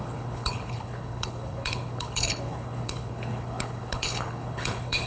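A metal spoon stirring a thick sauce thinned with water in a small bowl, clinking faintly and irregularly against the bowl's sides.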